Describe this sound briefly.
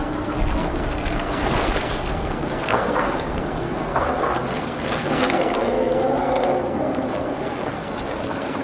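Boat engines on a busy river, running as steady drones that slide up and down in pitch, over a wash of moving water. Wind gusts knock on the microphone now and then.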